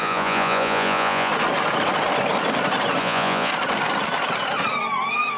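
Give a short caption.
Battery-powered toy John Deere Gator ride-on driving over grass.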